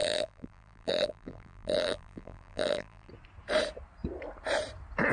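A person repeatedly snorting liquid up the nose from a small glass jar: seven short, hard sniffs, about one a second.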